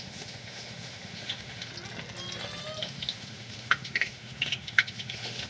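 Chaap sticks sizzling as they deep-fry in hot oil in a steel kadhai, over a steady low hum. About three and a half to four and a half seconds in, the metal ladle clinks sharply against the pan a few times.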